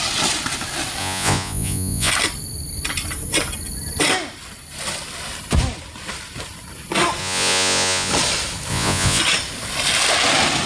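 A long-pole oil palm sickle (egrek) cutting at a palm crown: several sharp cracks and knocks, then a long rustling swish of palm fronds near the end.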